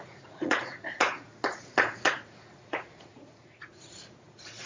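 Chalk tapping and scraping on a chalkboard as a word is written by hand: a quick series of short strokes, most of them in the first three seconds, with a few fainter ones after.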